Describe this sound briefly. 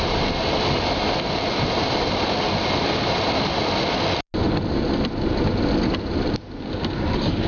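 Car driving through a flooded, muddy street in heavy rain, heard from inside the cabin: a steady rushing noise of tyres in water and rain on the windscreen.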